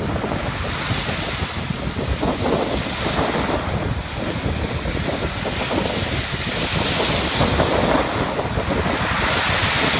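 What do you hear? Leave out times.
Sea waves breaking and washing up a pebble beach.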